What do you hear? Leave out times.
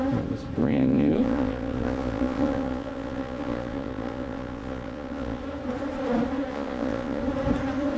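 Swarm of agitated honeybees buzzing in a steady, dense drone close around a head-worn GoPro while their hive is opened for inspection.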